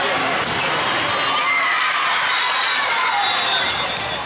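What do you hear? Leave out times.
Indoor volleyball rally.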